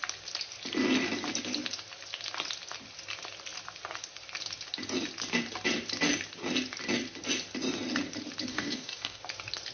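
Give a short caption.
Oil sizzling in a steel wok as ground spice paste goes into the hot oil with lemongrass and leaves. Utensils scrape and clatter against the pan in several short spells.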